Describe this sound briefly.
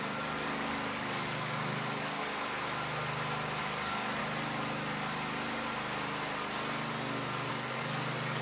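Phoenix twin-head engine-driven floor burnisher running steadily as it is pushed across vinyl tile: a small-engine hum with a steady high whine on top.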